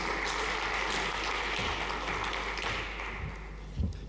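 Audience applauding, a dense patter of many hands clapping that dies away about three seconds in.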